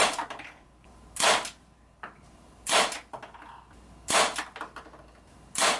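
A revolver-style BB air pistol firing five sharp shots, about one every second and a half.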